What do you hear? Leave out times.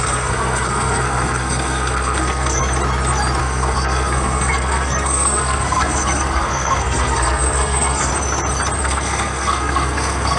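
Heavy diesel earthmoving machinery running steadily at work, a loud, even engine drone with a deep low end.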